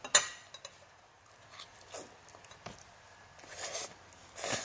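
A single sharp clink of a metal fork on a ceramic plate, then quiet chewing and two short slurps of instant noodles near the end.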